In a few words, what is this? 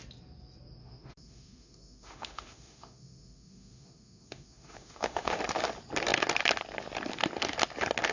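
coffee bag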